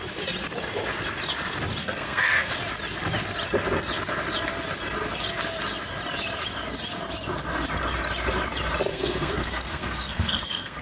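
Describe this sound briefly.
A flock of house crows cawing at intervals.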